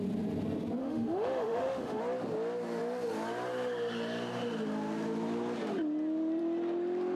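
TVR Griffith 200 race car's tuned Ford 289 V8 being blipped, then launching hard with a burnout: the revs flare and waver at high pitch as the rear tyres spin and squeal. About two-thirds through the sound changes abruptly to the engine pulling steadily with the revs slowly climbing.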